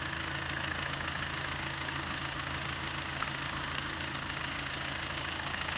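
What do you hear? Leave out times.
Citroen Evasion's 2.0 HDi DW10ATED (RHZ) four-cylinder common-rail turbodiesel idling steadily, with an even, rapid diesel clatter over a low hum.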